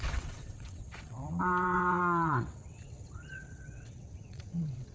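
A cow moos once, a single call about a second long near the middle that swells and falls away. Faint bird chirps follow, over light scraping and clicks of digging in dry soil.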